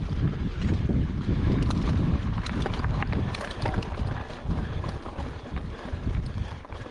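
Wind buffeting the microphone of a riding mountain bike, with its tyres rolling over a dirt and gravel trail and many short clicks and rattles as the bike goes over bumps.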